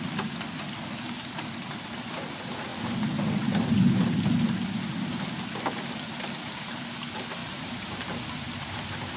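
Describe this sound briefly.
Steady rain falling.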